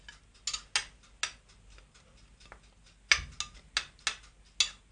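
Metal spoon clinking against a glass bowl while stirring thick tomato sauce: scattered sharp clicks, with a pause of about two seconds in the middle.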